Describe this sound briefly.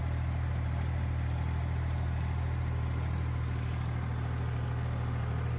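Tractor engine running steadily under PTO load while pulling a Krone rotary tedder through cut hay, heard from the operator's seat.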